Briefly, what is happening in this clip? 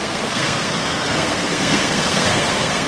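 Sea surf breaking and washing over a rough rocky shore.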